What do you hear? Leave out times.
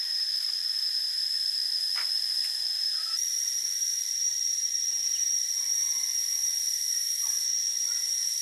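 Insects droning steadily at one high pitch.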